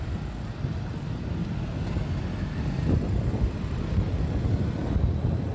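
Wind buffeting the microphone, with engine and traffic noise of motorbikes on a city road, recorded from a moving motorcycle. It is a steady, fluttering low rumble with no single event standing out.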